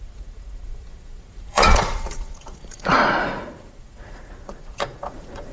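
A single sharp metallic crack about one and a half seconds in as a crow's-foot line wrench breaks the seized aluminum brake hard-line fitting loose, followed by a heavy breath of effort.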